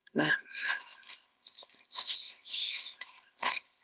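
Paper and card being handled and slid on the album page: two short, high scratchy rustles about two and three seconds in, with a few light taps and clicks around them.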